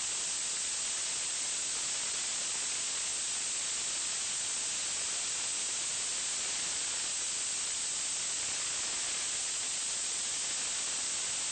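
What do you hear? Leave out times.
Steady, loud rush of wind over a camera mounted outside under an aircraft's wing in flight: an even, high hiss with no engine note standing out.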